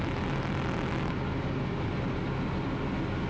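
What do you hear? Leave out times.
Ultralight aircraft's engine and propeller running steadily in flight, an even drone heard from inside the cockpit.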